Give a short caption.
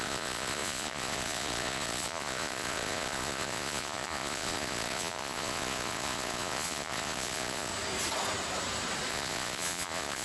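Factory noise from a wood-profile unloading machine at work.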